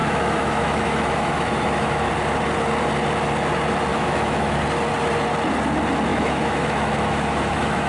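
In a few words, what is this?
diesel engine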